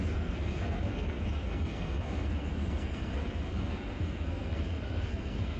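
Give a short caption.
A train rolling past with a steady low rumble, its wheels squealing in short, high-pitched squeals a handful of times.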